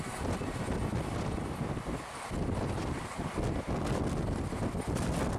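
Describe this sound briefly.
Wind buffeting the microphone in irregular gusts from the open door of a fast-moving express train coach, over the train's steady running noise on the rails.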